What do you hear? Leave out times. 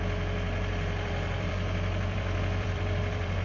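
John Deere 317 skid steer's diesel engine running steadily as the machine moves.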